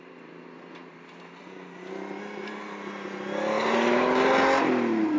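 Engine of a home-built off-road buggy revving harder and rising in pitch as it drives up fast on dirt. It is loudest as it passes close, about four seconds in, with tyres scrabbling on the dirt, then drops in pitch as it pulls away.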